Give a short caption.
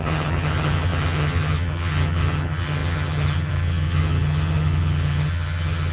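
Diesel engine of a working backhoe or compact tractor running loud and steady at high revs.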